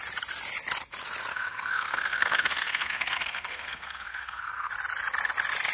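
Toy RC rock-crawler truck's small electric motor and gearbox whirring as it drives over dry leaves and dirt, the pitch rising and falling with the throttle. A sharp click about a second in.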